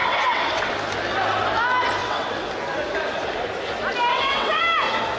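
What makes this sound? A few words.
referee whistle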